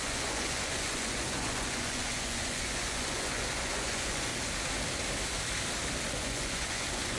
Chatsworth, UK - Emperor Fountain ...
Emperor Fountain ... Chatsworth House ... gravity fed fountain ... the column moves in even the slightest breeze so the plume falls on rocks at the base ... or open water ... or both ... lavalier mics clipped to sandwich box ... voices ... background noises ...